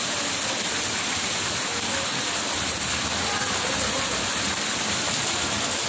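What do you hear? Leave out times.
Steady rush of water: floodwater flowing over a concrete floor, an even hiss that does not change.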